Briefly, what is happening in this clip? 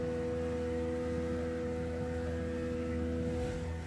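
Tohatsu M70C 70 hp two-stroke outboard running steadily at speed, pushing the boat along.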